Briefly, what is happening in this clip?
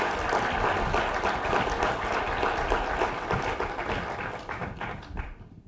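Audience applauding.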